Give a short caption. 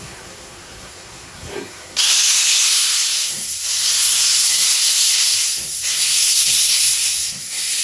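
C11 tank steam locomotive pulling away slowly.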